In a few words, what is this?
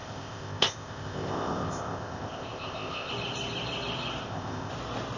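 bird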